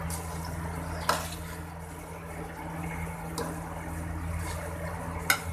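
Soaked rice being spooned from a steel bowl into a steel pot of simmering beef broth: a steady liquid bubbling over a low hum. Three sharp clinks of the metal spoon on steel come in it, the loudest near the end.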